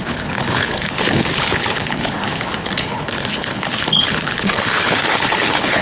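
Plastic shipping mailer bag crinkling and rustling as it is handled and opened by hand, in a dense run of irregular crackles.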